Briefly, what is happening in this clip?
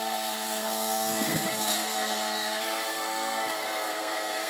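Homemade battery-powered robot lawn mower running with its cutter on.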